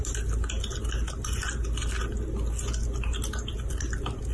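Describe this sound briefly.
Small dog biting kernels off a corn cob: faint, crisp crunching clicks.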